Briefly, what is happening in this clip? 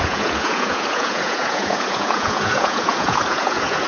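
Small mountain stream running over rocks, a steady rushing trickle, with occasional short low thumps underneath.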